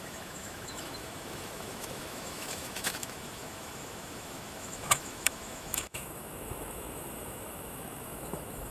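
Outdoor ambience of steady hiss with faint, high insect chirping, broken by a few sharp clicks or snaps around the middle.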